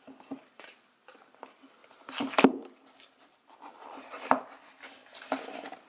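Cardboard card storage box (BCW 300-count) handled and opened by hand: scattered light taps and cardboard rubbing, with the loudest knocks about two seconds in and again around four seconds in.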